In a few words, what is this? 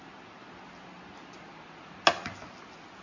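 tableware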